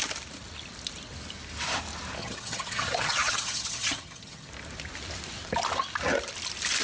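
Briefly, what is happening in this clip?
Muddy water trickling and sloshing as it runs along a freshly dug drainage trench in soft mud.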